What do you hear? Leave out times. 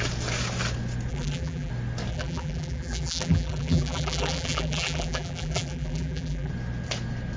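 Handling of a small cardboard trading-card box and its packaging: paper and cardboard rustling, sliding and tearing in several short spells.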